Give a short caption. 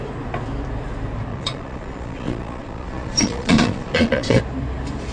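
Kitchenware clinking: a few light taps of a metal spoon against a ceramic plate as it tosses cornstarch-coated chicken pieces.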